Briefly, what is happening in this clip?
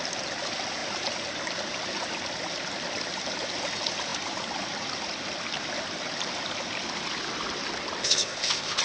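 Shallow river flowing steadily over rocks.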